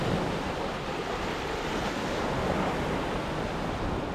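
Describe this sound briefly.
Baltic Sea surf.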